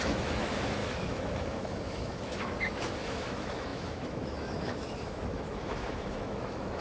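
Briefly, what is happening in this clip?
Sea ambience: a steady wash of waves and wind, with scattered light clicks and knocks through it.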